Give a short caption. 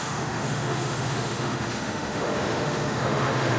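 Double-stack intermodal container well cars rolling past at speed: the steady loud noise of steel wheels on the rails, with a few short, high wheel squeals.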